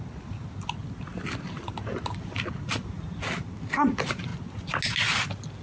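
A Great Dane puppy chewing a training treat: scattered small crunching clicks, with a cluster of sharper clicks and a short rustle a little after five seconds in.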